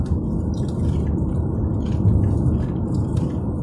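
Steady low rumble of road and engine noise inside a moving car's cabin, with a few faint light clicks.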